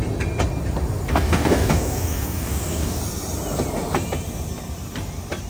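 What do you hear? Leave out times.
Wisconsin & Southern freight train cars rolling by, their wheels clacking over the rail joints over a steady rumble.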